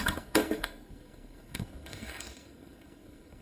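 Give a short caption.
A dog nosing and knocking about a plastic hamster cage.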